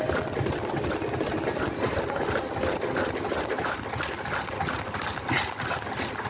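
Treadmill running at 13 km/h: the motor and belt give a steady mechanical hum under an even, repeating rhythm of running footfalls on the deck.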